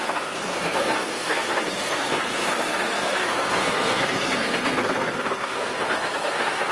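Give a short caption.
Electric locomotive hauling a freight train of covered goods wagons past at speed.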